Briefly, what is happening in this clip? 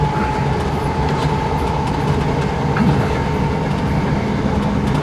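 Passenger train running, heard from inside the carriage: a steady rumble with a faint whine.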